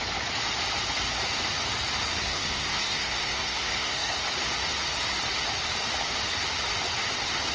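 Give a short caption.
Narrow waterfall splashing steadily into a pond.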